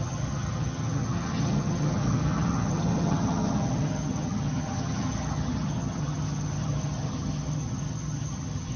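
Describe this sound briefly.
Steady outdoor background noise.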